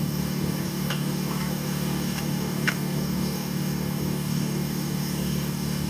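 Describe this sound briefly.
Diesel engine of a truck-mounted water-well drilling rig running steadily under load, with a few sharp knocks.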